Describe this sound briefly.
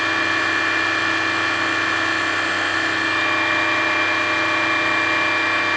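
Electric hydraulic pump motor driving a square-drive hydraulic torque wrench, running steadily under pressure near 8,000 psi.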